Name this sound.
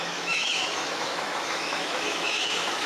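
bird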